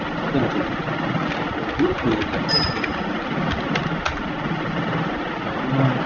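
A steady background hum with a few light computer keyboard key clicks about two and a half to four seconds in, as a short terminal command is typed and entered.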